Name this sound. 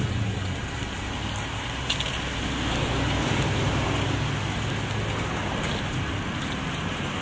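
electric motor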